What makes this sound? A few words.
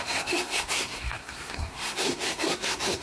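scraping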